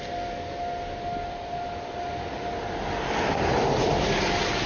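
KiHa 48 diesel railcars approaching, their running noise growing louder about three and a half seconds in, over a steady high hum heard throughout.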